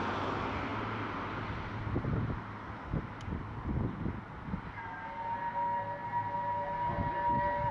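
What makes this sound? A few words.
steam locomotive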